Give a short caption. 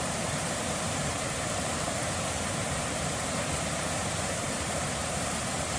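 Steady rush of river water pouring over a small weir.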